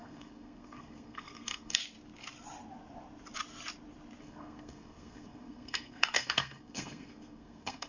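Hard plastic clicks and taps as a toy makeup palette case is handled and set down on a wooden tabletop, in small clusters with the busiest run about six and a half seconds in, over a faint steady hum.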